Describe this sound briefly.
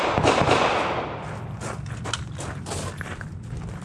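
Gunshots on an outdoor range, each with a long echo.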